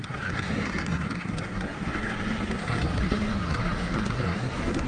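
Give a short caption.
On-board sound of a Traxxas Summit RC monster truck driving over rough gravel: its electric motor and gear drivetrain whine, rising and falling in pitch with the throttle, over the crunch of tyres on stones and the knocks and rattles of the chassis and suspension.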